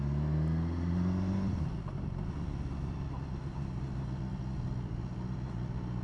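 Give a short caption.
Motorcycle engine heard from the rider's seat, pulling away after a turn.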